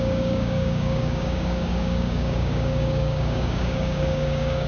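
An engine or machine running steadily: a low drone with a constant higher hum over it that does not change.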